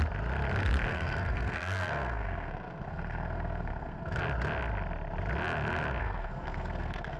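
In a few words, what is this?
motorcycle engine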